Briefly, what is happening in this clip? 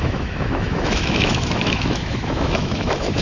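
Wind buffeting the microphone on a moving road bicycle, a steady low rumble.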